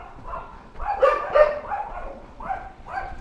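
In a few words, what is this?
dog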